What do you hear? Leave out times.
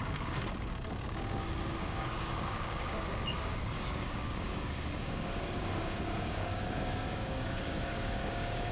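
A 90-horsepower Yamaha outboard motor runs under throttle as the boat gets under way, over the rush of water from the wake.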